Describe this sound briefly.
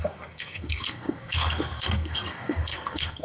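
Close-up eating sounds, with chewing and a ladle scraping and knocking against the pot as stew is served into a bowl.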